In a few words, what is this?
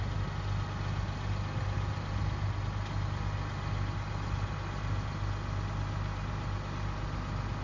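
tractor engine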